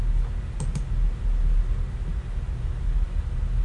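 Two quick computer mouse clicks about a second in, over a low steady hum.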